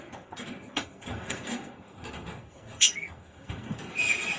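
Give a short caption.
Bird-cage cleaning and handling noises: scattered knocks and scrapes.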